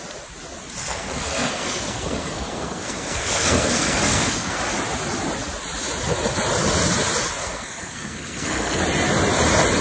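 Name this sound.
surf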